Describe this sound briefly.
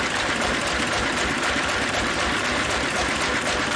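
Sawmill log bandsaw machinery running steadily without cutting, a loud even mechanical noise with a fast, regular low pulse beneath it.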